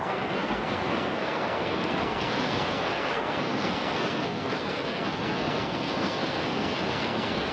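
Steady rush of wind over a helmet-mounted 360 camera's microphone as a mountain bike rolls fast down a dirt forest trail, mixed with the rumble and rattle of the tyres and bike on the ground.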